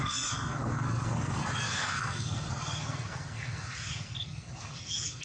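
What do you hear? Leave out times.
Long-tailed macaques at close range: scattered short, high-pitched squeaks and chirps, with scratchy rustling of fur and hands over a steady low background hum.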